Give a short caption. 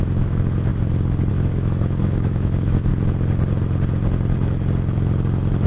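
Wind noise inside a motorcycle helmet at about 50, picked up by a microphone in the helmet's cheek pad under a foam sock and fake fur, over the motorcycle's engine running steadily.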